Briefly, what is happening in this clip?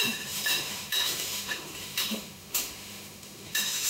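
Wire whisk clicking faintly against the side of a glass mixing bowl while a thick, set-up lemon icebox pie filling is stirred: about ten light, irregular ticks.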